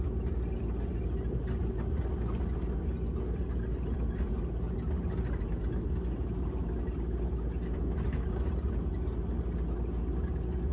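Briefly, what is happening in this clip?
Excavator's diesel engine running steadily at constant speed, an even hum with no change in pitch or level.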